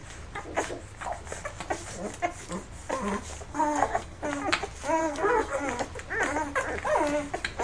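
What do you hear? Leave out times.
Newborn Labrador puppies nursing: many small wet suckling clicks and smacks with little grunts.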